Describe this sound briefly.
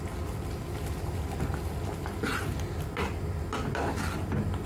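A stainless steel spoon stirring thick curd and coconut paste in a coated pot, clinking and scraping against the pot's side and rim several times.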